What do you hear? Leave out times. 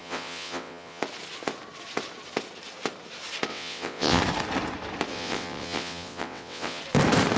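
Fireworks display.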